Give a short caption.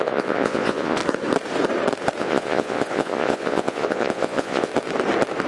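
Continuous dense barrage of fireworks and firecrackers: many overlapping bangs and crackles, with no pause.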